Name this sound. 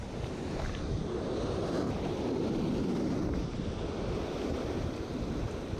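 ocean surf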